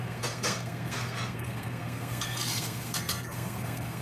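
Metal spatulas scraping and clinking on a flat-top griddle as a cook works a pile of noodles, with a handful of sharp strokes, the loudest about three seconds in. Food sizzles on the griddle over a steady low hum.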